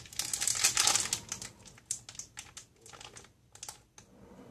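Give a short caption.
Crinkling of a small clear plastic toy packet being handled, with clicks and knocks of hard plastic toys and capsules.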